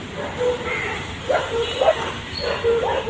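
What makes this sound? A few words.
animal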